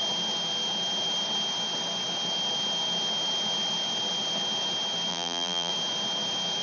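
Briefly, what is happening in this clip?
Steady rush of airflow over the canopy inside a DG-505 glider cockpit in flight, with a thin, steady high-pitched tone throughout.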